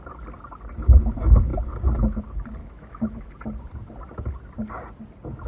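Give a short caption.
Kayak paddling on calm water: paddle blades dipping and dripping, with scattered small knocks against the kayak's hull.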